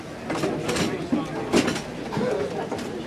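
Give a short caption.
Banquet chairs being pushed in to the tables.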